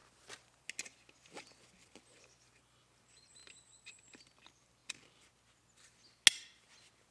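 Hands handling a fabric pouch's webbing straps and plastic side-release buckle: light rustles and small clicks, then one sharp snap about six seconds in as the buckle is clicked shut.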